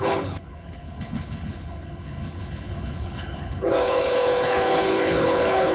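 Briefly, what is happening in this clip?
Diesel freight locomotives sounding their multi-note air horns in several long blasts, over the steady low rumble of the engines and rolling train.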